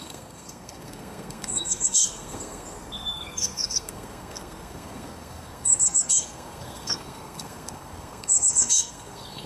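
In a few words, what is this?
songbird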